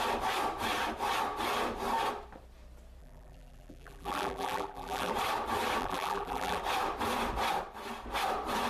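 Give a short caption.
Handsaw sawing lengthwise down into the top of an oak axe handle, cutting the kerf for the wedge.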